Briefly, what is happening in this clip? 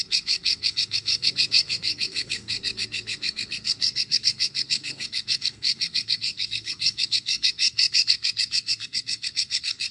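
Female plain prinia (prenjak sawah) giving its long 'ngekrek' call.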